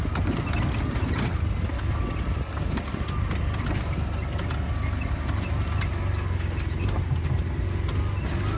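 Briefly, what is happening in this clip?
Engine of an off-road vehicle running steadily as it travels over a rocky dirt trail, with a low, even hum and frequent small clicks and rattles from the ride over stones.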